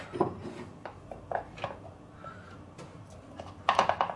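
Kitchen knife cutting a block of butter in a plastic butter dish: a scatter of light clicks and knocks as the blade meets the dish. A short, louder clatter comes about four seconds in.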